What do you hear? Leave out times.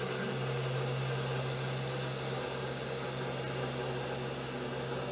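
Home-built CNC router's 775 DC motor spindle running steadily, its 2.5 mm three-flute end mill cutting through plywood.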